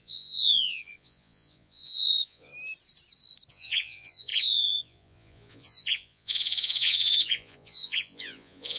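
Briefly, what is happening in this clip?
Layered bird-lure recording of small songbirds, remetuk laut (golden-bellied gerygone), pleci (white-eye) and red-headed prenjak, singing over one another: quick runs of high, falling whistled notes and sharp chirps.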